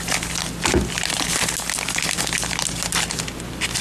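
Foil Yu-Gi-Oh booster pack wrappers crinkling and crackling as the packs are handled and shuffled, with a dull bump about a second in.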